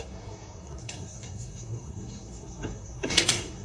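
Crickets chirping steadily in the background, with a few faint taps and a short rustling scuff about three seconds in.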